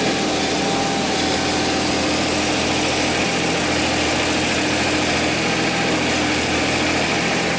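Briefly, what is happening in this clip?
Mahindra Max 26 XLT compact tractor's three-cylinder diesel engine running just after a start.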